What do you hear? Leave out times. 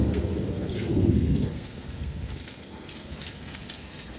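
Steady rain pattering on a concrete pool deck and pool.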